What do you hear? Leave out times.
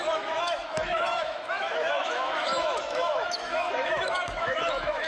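Many basketball sneakers squeaking on a hardwood gym floor in quick, overlapping high chirps, with a basketball bouncing now and then.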